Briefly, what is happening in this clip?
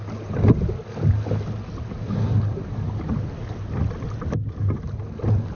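River rapids rushing around a canoe, with heavy wind buffeting the microphone in uneven gusts.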